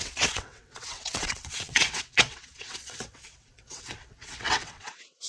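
Paper banknotes rustling and a clear plastic binder pocket crinkling as cash is handled and slipped into it, in short, scattered rustles.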